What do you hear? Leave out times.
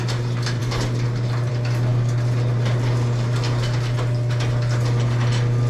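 Chain-drive garage door opener raising a sectional overhead door: a steady motor hum with many clicks and rattles from the chain and door.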